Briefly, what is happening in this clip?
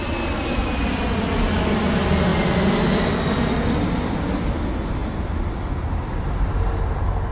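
A fixed-wing aeroplane passing overhead.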